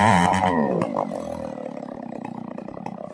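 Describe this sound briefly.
Chainsaw engine running at high speed, its pitch rising and falling over and over.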